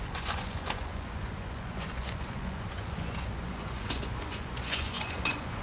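Insects trilling in one steady high tone over a low outdoor rumble, with a few soft clicks and rustles, the loudest just before the end.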